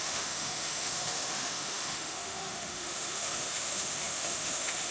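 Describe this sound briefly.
Aquamarine H5-200 weed harvester running on the water, its side paddle wheels churning and splashing over the steady engine with a whine. It grows louder as it comes close.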